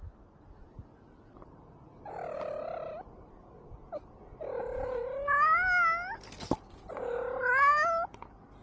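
A cat meowing three times: a short call, then two long drawn-out calls that rise in pitch at the end. A sharp tap falls between the second and third.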